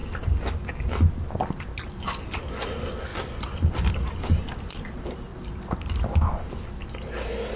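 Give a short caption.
Close-miked chewing and crunching of mulhoe, cold spicy raw-fish soup with vegetables and thin wheat noodles.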